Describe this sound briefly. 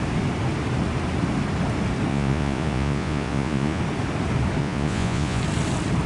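Shallow forest stream rushing steadily over rocks and small cascades.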